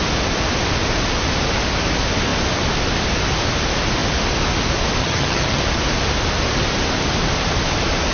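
Steady, even hiss of recording background noise, with nothing else heard.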